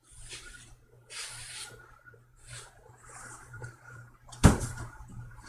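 Soft rustling swishes repeat every second or so as the cat toy and the sheet are handled. A single sharp knock a little under four and a half seconds in is a tossed cat toy landing on the floor.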